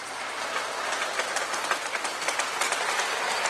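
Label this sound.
model train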